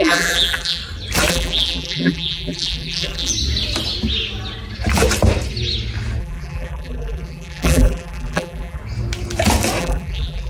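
A dog's muzzle knocking on a cardboard whack-a-mole box as it snaps at a treat popped up through the holes. There are several sharp knocks at irregular intervals, and the loudest comes about seven and a half seconds in.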